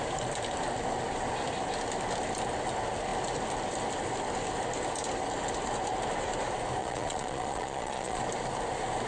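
HO-scale model train of loaded log cars rolling along the track: a steady rolling hum with scattered faint clicks.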